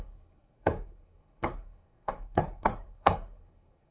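Seven sharp, hard knocks at uneven intervals, three of them in quick succession past the middle. They are a sound-misdirection demonstration: knocks faked to make a deck of playing cards sound like a solid block of glass.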